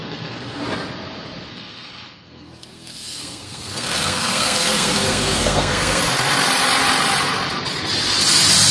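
Oasis Eclipse touch-free car wash spraying the car, heard from inside the cabin: a rushing hiss of spray on the roof and glass. It fades briefly about two and a half seconds in, then builds again and is loudest near the end as a heavy sheet of water floods the windshield.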